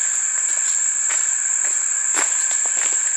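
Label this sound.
insects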